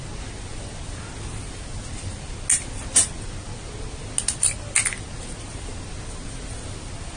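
Sharp clicks from the cap of a glass perfume bottle being pulled off and handled: two clicks about two and a half seconds in, then a quick run of about four more a second and a half later.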